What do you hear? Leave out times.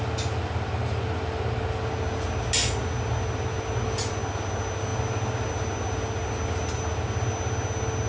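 Kitchen clinks and taps from a glass jar of curry powder being opened and handled: a handful of sharp clicks.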